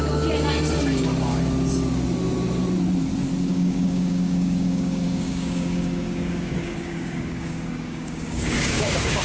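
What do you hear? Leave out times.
Inside an Alexander Dennis Enviro200 single-deck bus under way: the diesel engine drones under load, stepping in pitch as the automatic gearbox shifts.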